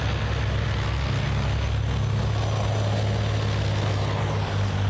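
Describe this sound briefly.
Main battle tanks driving at speed: a steady, loud low engine drone with a rushing noise of tracks and movement over it.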